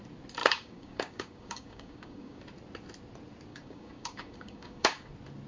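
Magazine of a WE AK-74 gas blowback airsoft rifle being rocked into the magazine well: scattered sharp clicks and knocks, about ten in all, the loudest about four and a half seconds in.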